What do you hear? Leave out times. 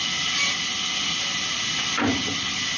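Pieces of scrap wood knocking and clattering as they are tossed and stacked into a pickup truck's cargo bed.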